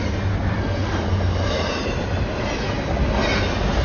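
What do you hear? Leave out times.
CN double-stack intermodal freight train rolling past close by: a steady rumble of steel wheels on the rails, with a regular clickety-clack as each car's wheel sets pass.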